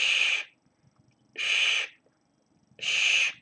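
Whispered 'shch' hiss exhaled past a harmonica held at the lips, three short hisses about one and a half seconds apart, with no reed sounding. It is the exhaled, voiceless part of a harmonica chugging rhythm, the breath going around the instrument rather than through it.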